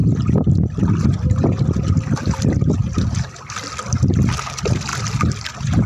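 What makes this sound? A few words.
water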